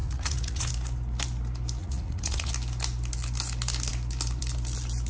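Foil trading-card pack wrapper crinkling in a run of sharp crackles as hands work it open, over a steady low hum.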